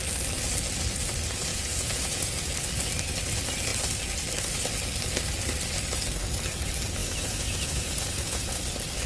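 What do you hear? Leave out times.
Tomahawk steak sizzling on a cast-iron grill over hot charcoal, a steady crackling hiss.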